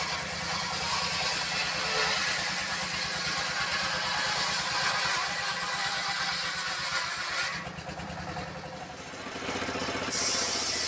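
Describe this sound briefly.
Old diesel engine running steadily, driving a circular saw blade that is cutting lengthwise through logs for most of the time.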